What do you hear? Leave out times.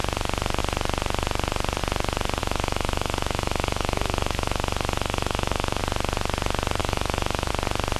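Steady hiss and static of an old film soundtrack.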